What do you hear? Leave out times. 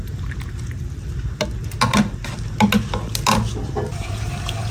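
Scattered sharp clicks and light knocks over a low steady hum.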